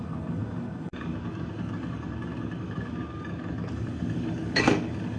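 Steady low rumble of a gas stove burner under a pot of boiling chicken soup, with a brief gap about a second in. Near the end comes a single sharp clink on the pot.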